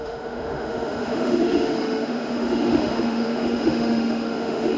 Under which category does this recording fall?
Soundscapes > Urban